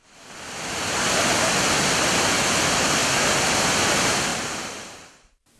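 Steady rush of falling water from a waterfall about 40 metres high. It fades in over the first second and fades out again near the end.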